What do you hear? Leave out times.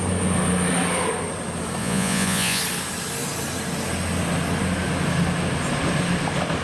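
Diesel train at a station platform.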